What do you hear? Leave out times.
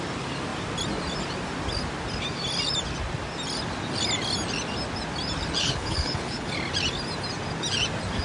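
A flock of terns and gulls calling over gentle surf.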